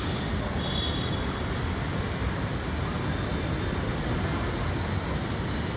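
Steady rumble of city road traffic, with a brief high tone about half a second in.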